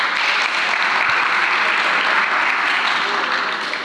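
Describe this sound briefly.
Spectators applauding.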